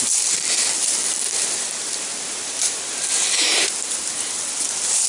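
An Alcatel 3088 feature phone is dropped onto dry leaves and dirt and lands with a short, sharp rustling hit about half a second in. A second brief rustle of leaves and grass comes a few seconds later, as the phone is picked back up.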